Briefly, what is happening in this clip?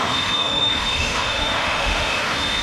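Handheld electric air blower running steadily, a rush of air with a high whine, blowing water off a freshly washed motorcycle.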